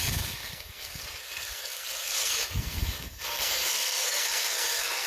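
Electric RC snowmobile's brushless motor and track running in the snow at a distance, a hissing whine that swells with the throttle about two and a half seconds in and again near the end. A few low buffets of wind on the microphone.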